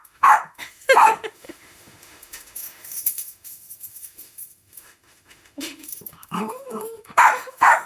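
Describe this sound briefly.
Small dog barking.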